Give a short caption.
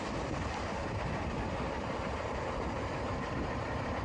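Caterpillar C15 diesel in a Kenworth W900L idling steadily.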